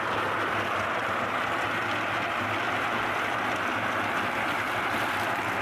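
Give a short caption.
Meltem C-120 walnut hulling machine running: its electric motor and gear reducer turn the drum paddles, and green-husked walnuts churn against the grated drum wall under a water spray. The result is a steady churning noise over a low motor hum.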